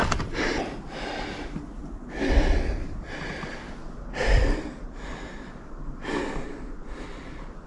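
A hiker breathing hard while trudging through deep snow, heavy in-and-out breaths about once a second. Two dull footfalls thud a little under two and a half and four and a half seconds in.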